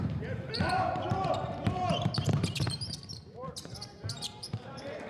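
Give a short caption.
Live basketball game sound: a basketball dribbling on a hardwood court, among shouts from players and spectators.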